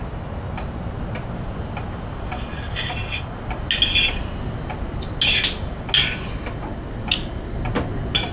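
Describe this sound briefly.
Steady ticking in a quiet room, with cutlery clinking against plates now and then.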